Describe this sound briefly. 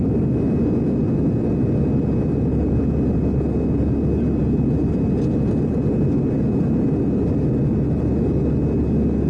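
Steady cabin noise inside an Airbus A319 in flight: a deep, even rumble from the jet engines and the airflow over the fuselage, with a faint high tone held steady above it.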